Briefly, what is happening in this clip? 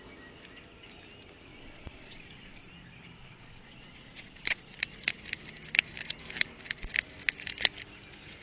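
Sticks and dry grass of a bald eagle's nest crackling and clicking as the eagle shifts on it.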